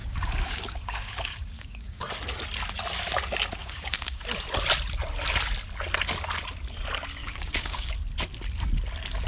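Feet and a hand hoe splashing and sloshing through shallow muddy water, in irregular bursts as the mud is churned up.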